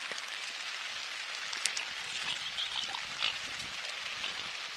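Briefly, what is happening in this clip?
Mallard ducks quacking in short scattered calls over the steady hiss of rain falling on the lake.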